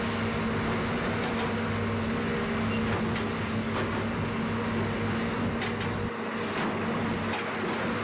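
Hitachi hydraulic excavators' diesel engines running steadily as they dig and swing to load a dump truck, with scattered sharp clanks. The low drone eases for a couple of seconds after the middle.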